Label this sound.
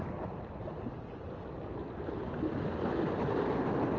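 sea waves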